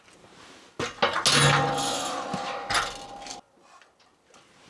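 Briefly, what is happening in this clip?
Hammer striking a teardrop punch held on hot steel at the anvil.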